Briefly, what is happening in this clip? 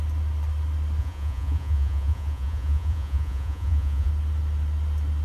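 Isuzu FVR truck's diesel engine droning steadily under way, heard from inside the cab: an even low rumble with faint steady tones above it that stays unchanged throughout.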